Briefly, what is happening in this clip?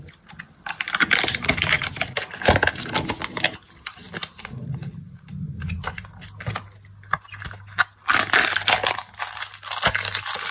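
Surprise-egg packaging handled and unwrapped by hand.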